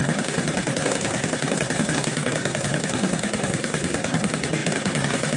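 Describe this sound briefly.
Model flame-eater (flame-licker) engine built as a Lanz Bulldog tractor, running steadily with a rapid, even clatter of clicks while it belt-drives a model oil-field pump jack and a small generator.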